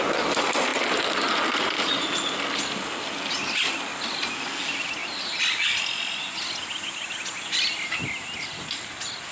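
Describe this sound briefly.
Birds chirping outdoors.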